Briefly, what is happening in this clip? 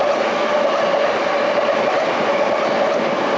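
JR East electric commuter train passing close by.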